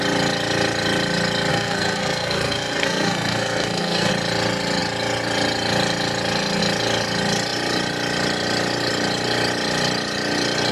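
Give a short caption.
A small fishing boat's engine running steadily, one constant pitch throughout.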